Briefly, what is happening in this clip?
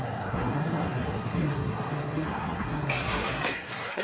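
Batting cage sounds.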